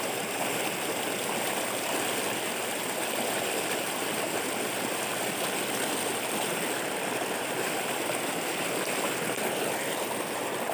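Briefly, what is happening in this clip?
Steady rush of a fast river flowing over rapids and rocks, with a few faint clicks.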